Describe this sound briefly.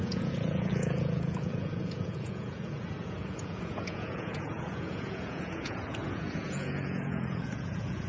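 Dough frying in a wok of hot oil, a steady sizzle. Underneath it, a low rumble of passing street traffic swells and fades several times.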